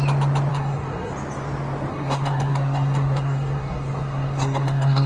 Mountain blvd. Oakland - squirrel
squirrel and his "stress call" and the dogs and Barney - The Rooster /// plus some airplanes always passing above our heads